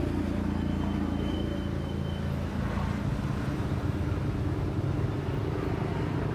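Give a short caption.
Motor vehicle engines running, as road traffic.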